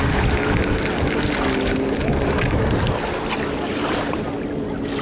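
Steady hum of a motorized watercraft's engine out on the lake, under wind buffeting the microphone; the wind rumble eases about three seconds in.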